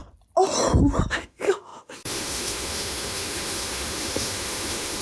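A few loud, short bumps and clatters, then about two seconds in a tap is turned on and water runs steadily into a sink.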